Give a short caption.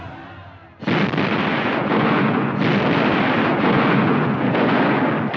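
Battle sounds.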